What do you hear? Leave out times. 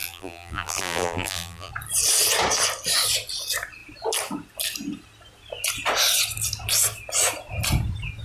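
Close-up wet chewing and lip smacking of a mouthful of rice and pork curry eaten by hand, with irregular sharp mouth clicks.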